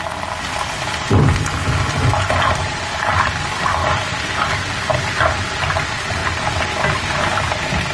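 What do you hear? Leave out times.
Green mussels sizzling in a hot pan of garlic as they are poured in and stirred with a silicone spatula: a steady sizzle full of the shells clicking and clattering against each other and the pan.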